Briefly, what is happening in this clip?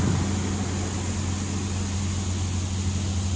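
A steady low mechanical hum over an even hiss, with no sudden sounds.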